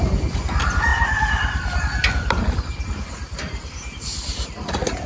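A faint rooster crow lasting about a second and a half, followed by a few sharp clicks, the loudest just after the crow ends.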